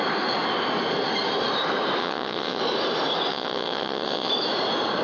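New York City subway train running, heard from inside the car: a loud, steady rumble with a high, wavering squeal of steel wheels on the rails.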